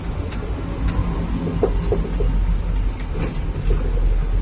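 Truck engine heard from inside the cab as a steady low rumble while the truck moves slowly in traffic, with a few faint clicks.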